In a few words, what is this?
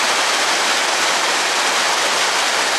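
waterfall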